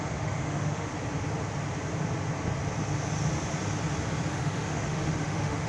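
Steady noise of a car's idling engine and air-conditioning blower, heard inside the cabin.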